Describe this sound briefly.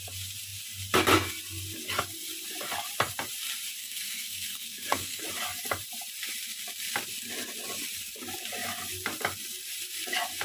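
Diced potatoes and onions sizzling in oil in a frying pan while a metal spatula stirs and scrapes them.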